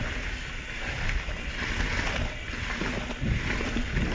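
Mountain bike rolling along leaf-littered dirt double track: steady tyre noise and bike rattle, with wind rumbling on the bike-mounted camera's microphone.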